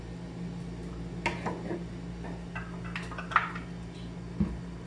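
Scattered light taps and clicks as chopped garlic and onion are scraped off a wooden chopping board with a knife and dropped into an aluminium pot, over a low steady hum.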